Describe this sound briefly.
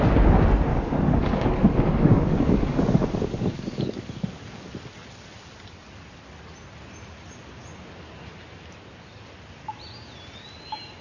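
A thunderstorm.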